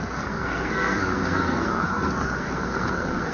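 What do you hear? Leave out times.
Birds calling, short wavering chirps over faint, steady outdoor background noise.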